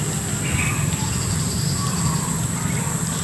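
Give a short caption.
Small birds chirping in short, scattered calls over steady outdoor background noise.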